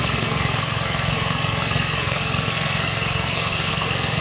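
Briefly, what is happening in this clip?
Concrete core drilling machine running steadily, its motor turning the core barrel as it is fed down into a concrete block.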